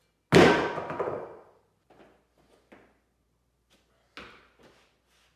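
Cast-iron weight plate set down with a loud metallic clang that rings out over about a second, followed by a few much quieter knocks and bumps.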